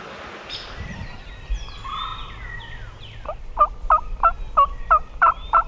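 Wild turkey yelping: a run of about eight evenly spaced yelps, roughly three a second, in the second half, with small songbirds chirping.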